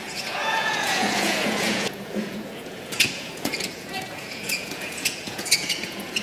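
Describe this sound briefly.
Badminton rallies: rackets strike a shuttlecock again and again, giving sharp, irregular clicks, with pauses between points.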